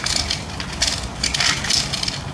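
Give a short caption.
Bicycles rolling away over asphalt.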